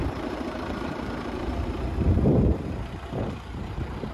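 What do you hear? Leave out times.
Farm tractor's diesel engine running.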